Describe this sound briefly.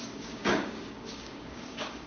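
A metal fork clinking and scraping against a ceramic plate while noodles and egg are picked up, in scattered separate strikes.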